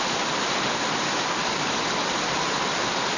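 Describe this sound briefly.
Steady hiss of a webcam microphone's background noise, with a faint steady tone running through it and no other sound.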